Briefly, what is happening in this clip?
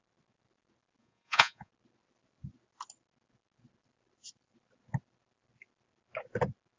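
Computer keyboard keys and mouse buttons clicking irregularly while values are typed into a form: single sharp clicks and short quick runs of keystrokes, with quiet gaps between.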